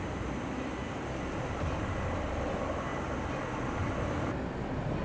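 Helicopter hovering low over water: a steady rumble of rotor and engine mixed with the hiss of rotor-wash spray. The upper hiss cuts off abruptly about four and a half seconds in.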